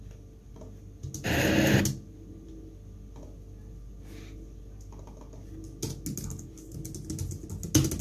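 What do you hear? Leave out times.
Typing on a Logitech MX Keys Mini low-profile keyboard.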